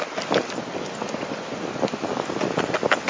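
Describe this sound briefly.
Skateboard wheels rolling on a concrete sidewalk: a steady rumble with many rapid sharp clicks and clacks from the wheels and board over the pavement.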